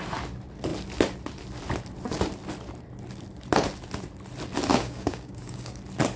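Plastic packaging crinkling: bubble wrap and a plastic mailer bag rustling in irregular crackles as they are handled and cut open with scissors.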